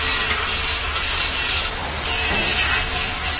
Rue LIB, Dakar, Senegal - metal workshop
Sénégal, 24 February 2020